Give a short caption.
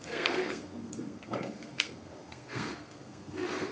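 Paper-craft handling sounds: scattered sharp clicks and soft rustles of card and paper as backing is peeled from sticky foam pads and die-cut layers are pressed into place, over a faint steady hum.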